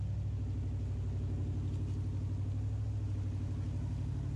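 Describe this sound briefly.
Engine of an off-road vehicle running at low revs, a steady low rumble whose pitch rises and falls gently.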